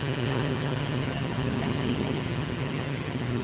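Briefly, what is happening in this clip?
Turboprop engines of Air New Zealand ATR 72 airliners running on the airfield: a steady rushing noise with a low propeller drone.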